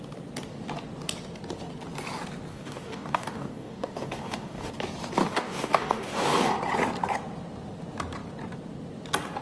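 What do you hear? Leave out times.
Cardboard packaging being opened and unpacked by hand: small taps and clicks of card and plastic against a wooden tabletop.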